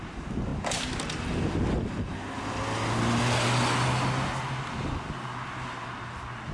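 Peugeot 206 CC car engine under power as it drives through a slalom course, growing loudest as it passes close about three and a half seconds in, then fading as it pulls away. A brief clatter of sharp knocks comes between a half and two and a half seconds in.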